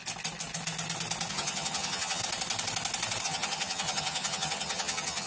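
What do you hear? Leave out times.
Usha sewing machine stitching.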